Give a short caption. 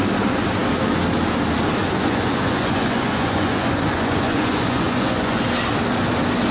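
A D&S self-serve car wash pressure wand spraying spot-free rinse water onto a car's rear bumper: a steady hiss of spray with a low hum underneath.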